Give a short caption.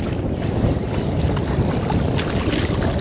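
Steady wind buffeting the microphone over lapping shallow water, with short splashes as a hooked fish thrashes at the surface while it is reeled in.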